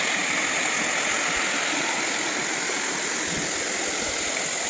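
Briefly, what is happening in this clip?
Stream water running over rocks: a steady rushing.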